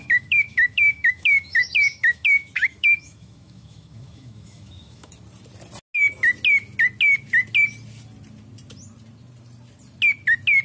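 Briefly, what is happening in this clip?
Prenjak coki singing.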